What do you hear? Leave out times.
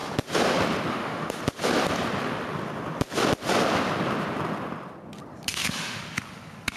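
Consumer fireworks going off.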